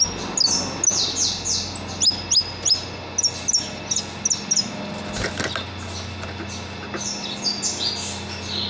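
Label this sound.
finch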